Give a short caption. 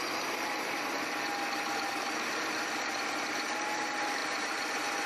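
A large New Holland tractor's diesel engine running steadily, with a thin, steady whine over it.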